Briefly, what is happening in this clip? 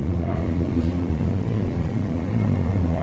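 A steady low rumble with a few faint clicks.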